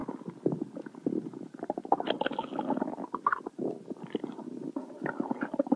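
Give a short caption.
A person's stomach gurgling and sloshing with freshly chugged soda.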